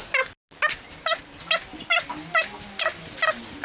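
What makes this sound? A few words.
male voice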